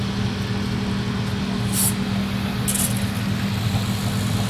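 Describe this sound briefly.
A steady low hum over a constant wash of outdoor noise, with a few faint short ticks scattered through it.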